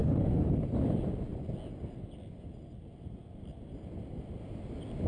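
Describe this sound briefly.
Wind rushing over the microphone during a paraglider flight.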